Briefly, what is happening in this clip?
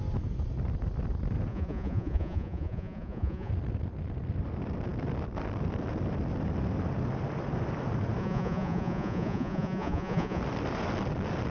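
Wind rushing over the microphone on a moving motorcycle, with steady road and engine noise underneath.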